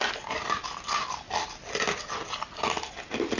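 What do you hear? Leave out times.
Chunks of hard white ice being bitten and chewed.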